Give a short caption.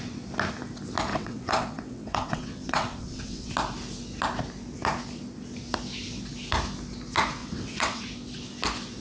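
Silicone pop-it fidget toy bubbles pushed through one at a time by fingers.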